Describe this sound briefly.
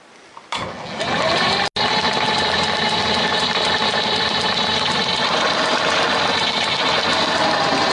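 A few light clicks.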